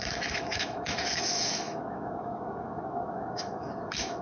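Rigid plastic card holders (toploaders) clicking and sliding as cards are handled and set down on a stack: a quick run of light clicks, a sharp click with a short scrape about a second in, and a louder single click near the end.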